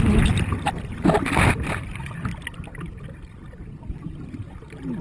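Handling noise of a camera's microphone muffled against and rubbing on fabric: a loud low rumble that fades away, with two knocks about one and a half seconds in.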